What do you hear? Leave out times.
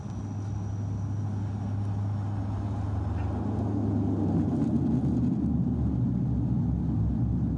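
Airliner cabin noise on landing.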